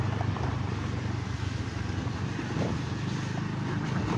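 Motorcycle engine running steadily as it is ridden along, a low even hum with road and wind noise over it.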